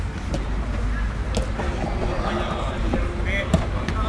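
Football being kicked on an artificial-turf pitch: about three sharp thuds of the ball, with players' voices calling in the background.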